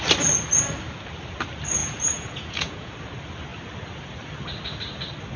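A few sharp clicks from a spinning rod and reel being worked through a cast and retrieve, with short high chirps in pairs during the first few seconds.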